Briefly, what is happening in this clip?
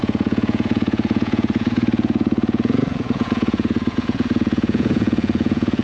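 Motocross bike engine running at high revs, dipping and rising again a few times.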